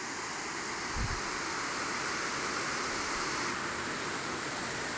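River water rushing steadily over a low weir, with a brief low thump about a second in.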